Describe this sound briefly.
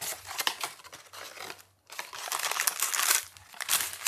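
Paper packaging being handled: a small cardboard box slid open and tissue-paper wrapping crinkling and rustling as it is peeled back, in quick irregular crackles.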